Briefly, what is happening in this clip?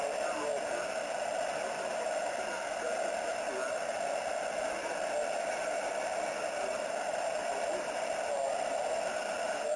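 Amateur-radio moonbounce receiver audio: steady receiver hiss, strongest in a narrow mid-pitched band, as the station listens for the weak echo of the other station's reply.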